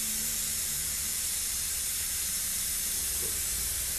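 A steady, loud hiss that is strongest in the highest pitches, with a low, even hum underneath.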